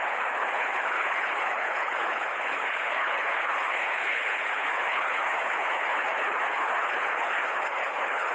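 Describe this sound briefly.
Sea swell washing and foaming over shore rocks close by: a steady rushing hiss that holds at an even level without breaks.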